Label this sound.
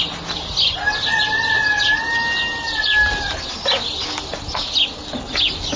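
insects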